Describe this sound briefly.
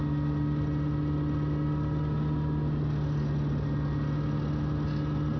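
Compact tractor engine running at steady working revs, driving a PTO-powered Teagle flail mower that is cutting long grass. The result is a loud, even drone with a constant hum that does not change in pitch.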